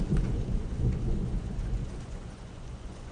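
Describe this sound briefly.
Low rumble of thunder with rain, fading away gradually.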